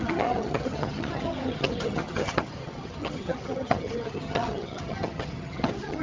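Indistinct voices of people talking, with a few sharp clicks or taps among them.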